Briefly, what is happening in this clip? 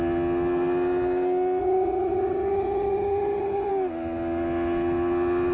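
Stock Yamaha R3's parallel-twin engine pulling under acceleration, its note climbing steadily.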